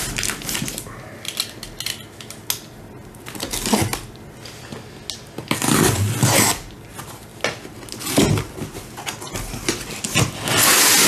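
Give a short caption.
Cardboard shipping case being opened and unpacked: tape and cardboard tearing and scraping.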